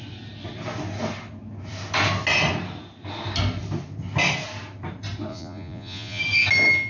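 Metal baking tray and cooling rack clattering on a kitchen counter as cookies are moved to cool: a few separate knocks and clinks, the last one near the end ringing briefly like struck metal.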